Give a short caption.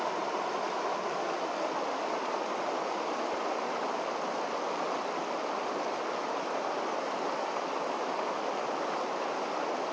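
River water pouring over a weir's concrete crest, a steady, unbroken rushing noise that holds the same level throughout.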